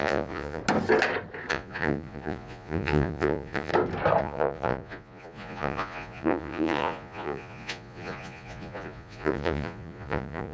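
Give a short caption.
Workshop clatter from a hand-operated plastic injection press and its metal mould being worked: many irregular metal clicks and clanks, over a steady low hum.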